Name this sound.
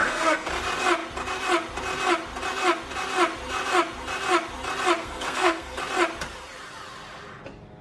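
starter motor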